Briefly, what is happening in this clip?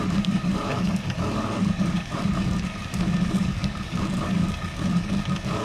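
RepRap Prusa Mendel 3D printer running a fast print at 120 mm/s: its stepper motors buzz and whine steadily as the print head and bed move, the pitch shifting up and down as the moves change speed and direction.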